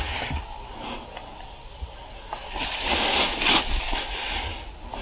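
Wind buffeting the camera microphone, with rustling of clothing, gear and grass as the player shifts position; the rustling swells about three seconds in.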